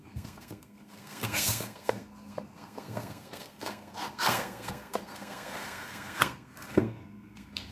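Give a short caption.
Cardboard shipping box handled by rubber-gloved hands: rubbing and scraping of the cardboard, with several sharp knocks and taps.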